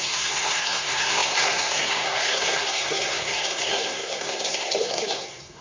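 Water pouring from a plastic jug into a large stainless steel stockpot, a steady splashing stream that stops shortly before the end.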